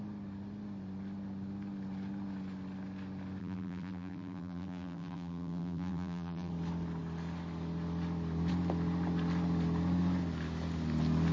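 A 4x4 truck's engine running steadily at low revs while crawling over the trail, revving up a little near the end, with scattered faint clicks.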